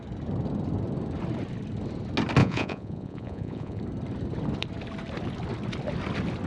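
A hooked Lahontan cutthroat trout splashing and thrashing at the surface beside the boat as it is played to the net. The loudest moment is a short burst of splashes and knocks about two seconds in. The boat's motor runs steadily underneath.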